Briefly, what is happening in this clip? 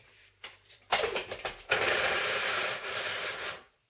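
Small electric food chopper grinding chunks of cheese, run in two pulses.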